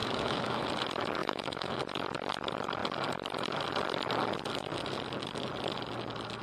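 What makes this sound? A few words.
motorcycle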